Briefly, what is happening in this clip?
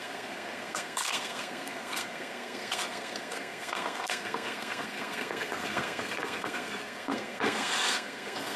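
Plastic measuring spoon tapping and scraping against a ceramic bowl as flour is stirred into beaten egg for batter.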